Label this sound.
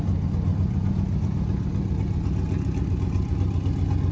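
truck engine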